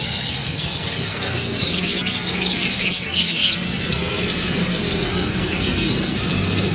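Morning chorus of birds singing: many quick, high chirps and trills overlapping, with a low steady hum underneath.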